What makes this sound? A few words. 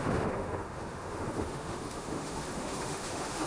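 thunder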